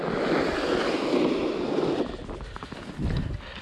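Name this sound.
fishing gear handling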